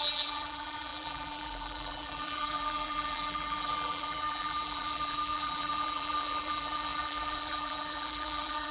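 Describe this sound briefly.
Small cordless hand grinder cutting the protruding ends of metal hot-stapler staples off a plastic grille, with sparks.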